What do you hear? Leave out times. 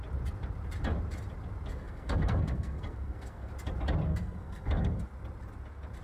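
Motor vehicle on the move: a steady low rumble with many short rattling clicks. Several brief louder surges drop in pitch.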